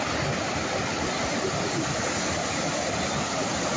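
Whitewater rapids of the Snoqualmie River rushing over and around boulders: a steady, even rush of water.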